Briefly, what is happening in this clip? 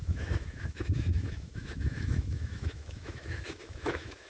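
Footsteps of a hiker walking uphill over grass and rock, irregular crunches and knocks, over a low rumble of wind on the microphone.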